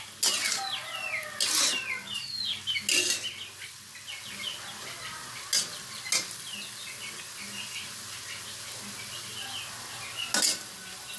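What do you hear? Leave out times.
A metal spatula scraping and knocking against a wok as greens and egg are stir-fried, over a low sizzle.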